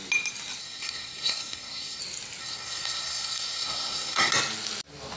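A steel spoon stirring sliced onions frying in oil in a stainless steel wok. A faint sizzle runs underneath scattered scrapes and clinks of the spoon against the pan, and the loudest clinks come about four seconds in.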